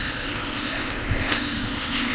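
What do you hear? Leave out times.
Mountain bike riding fast over a dirt singletrack.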